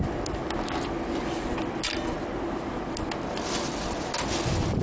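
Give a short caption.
Scattered sharp metal clicks and taps from the presser foot and side lever of a Frister & Rossmann sewing machine being handled.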